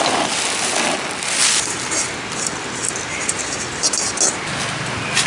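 Bread flour and grated coconut poured into a stainless steel bowl: a soft pattering hiss, then a few light clicks and scratches between about two and a half and four and a half seconds in.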